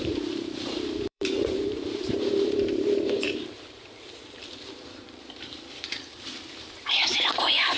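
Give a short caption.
A person whispering quietly.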